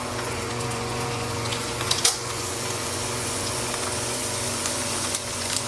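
Papad (fryums) sizzling in hot oil in a steel wok over a steady hum, with a short sharp clack a little under two and a half seconds in.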